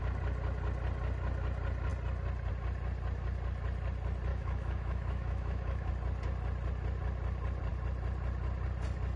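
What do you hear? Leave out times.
Bulldozer's diesel engine running hard and steady.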